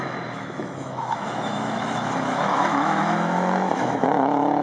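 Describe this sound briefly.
Subaru Impreza rally car's turbocharged flat-four engine accelerating hard past the spectators, its pitch climbing, over wind on the microphone.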